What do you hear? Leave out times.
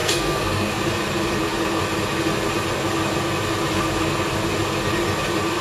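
Steady fan-like rushing of a small glassblowing hot shop's furnace and glory-hole blowers running.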